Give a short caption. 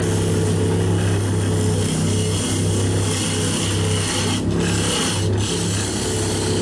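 Wood lathe running with a steady motor hum while a turning tool scrapes against the spinning wooden blank, a rough rasping hiss that drops out briefly a few times as the tool comes off the wood.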